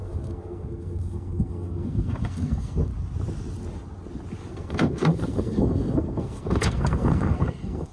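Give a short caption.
Knocks and scrapes of a protein feed tub being handled in a pickup truck bed.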